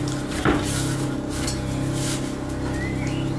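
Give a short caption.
Scattered dull knocks and light clatter from dough being kneaded by hand on a plastic board.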